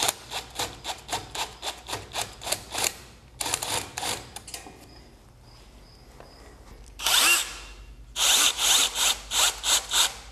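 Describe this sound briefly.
Bolts being tightened on a steel grill guard with a cordless drill while a ratcheting wrench holds the nut. It comes as runs of quick, even clicks in several spells with short pauses between.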